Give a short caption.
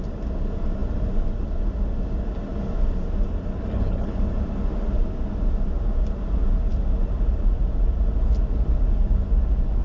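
A car being driven: a steady low rumble of engine and road noise.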